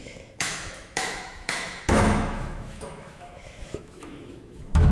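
Wall light switches clicking: three sharp clicks in quick succession, then a heavier knock about two seconds in, each ringing briefly in a bare room. A louder low thump follows near the end.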